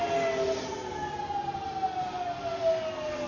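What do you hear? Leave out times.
Nankai electric commuter train pulling out of the station: its traction motors give a whine of several stacked tones that falls slowly and steadily in pitch as the train moves away.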